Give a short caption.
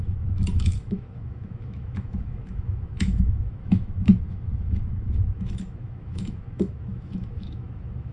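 Small screwdriver clicking and scraping in metal screw heads as the screws of a Shimano TLD 25 reel's quadrant plate are backed out, in scattered sharp ticks over a low rumble of the reel being handled.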